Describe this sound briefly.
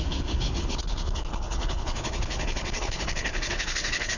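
Homemade steam motorcycle's steam engine running at speed.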